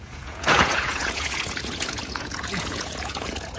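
Water pouring and splashing. It starts suddenly about half a second in and slowly trails off.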